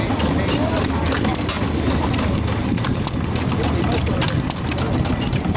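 Stover hit-and-miss gas engine running slowly, with many sharp clicks, powering a belt-driven water pump; water splashes into a tub.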